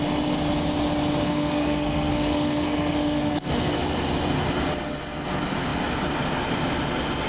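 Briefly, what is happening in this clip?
Four-spindle CNC router running and machining a wood panel, its spindle giving a steady tone over the rushing noise of the dust extraction, dipping briefly a few times.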